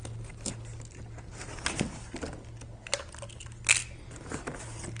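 Bubble wrap and cardboard packaging rustling and crinkling as parts are handled and pulled out of a box, with scattered light clicks and knocks, over a steady low hum.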